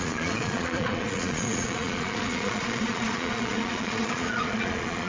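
Container wagons of a freight train rolling past: steady noise of wheels on rail with a steady low hum.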